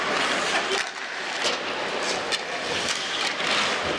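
Ice hockey skates scraping across the ice over a steady wash of rink noise, with several sharp clacks of sticks and puck.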